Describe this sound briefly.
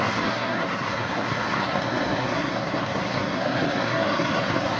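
Diesel engines of Kenworth semi trucks running at low speed as they move past. The first truck gives a steady low hum.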